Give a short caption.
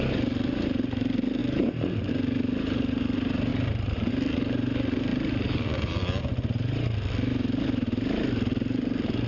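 KTM dirt bike's engine running under way on a rough trail.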